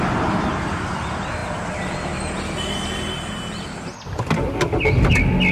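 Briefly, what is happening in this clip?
Street traffic noise, swelling as a vehicle passes, with short bird chirps.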